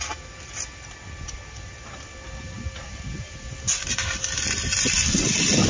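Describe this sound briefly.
Stick arc welding on steel window-grill bars.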